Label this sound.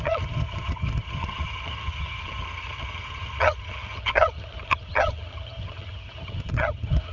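dog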